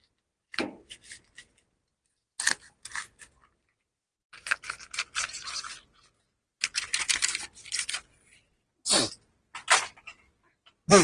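Clear plastic sleeve on a fishing rod crinkling and rustling in a string of short bursts, with two longer stretches in the middle, as the rod is handled and pulled from it.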